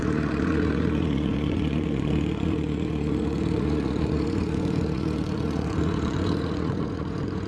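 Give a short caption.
Pickup truck engines running at a slow, steady idle as a lifted Ford Super Duty and a 1957 Chevrolet pickup creep past at walking pace. The drone is steady.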